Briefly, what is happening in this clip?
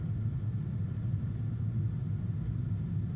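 Steady cabin noise inside a Boeing 777-200ER in descent: the low, even rumble of its GE90 engines and the airflow, with faint steady tones above it.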